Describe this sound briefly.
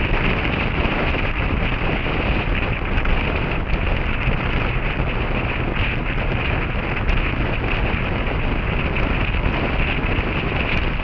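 Steady, heavy wind noise buffeting the microphone of a camera on a motorcycle moving at riding speed.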